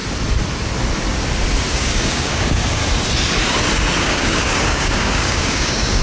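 Rainy city street noise: steady wind rumble on the microphone over the hiss of rain, with tyres hissing on wet road as a vehicle passes, swelling about halfway through and fading near the end.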